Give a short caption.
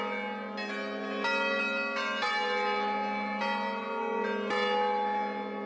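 A five-bell peal of swinging church bells in A-flat, cast by Giorgio Pruneri in 1907, heard close up from inside the bell chamber.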